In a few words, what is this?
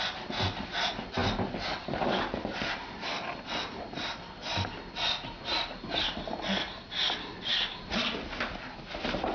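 cockatoo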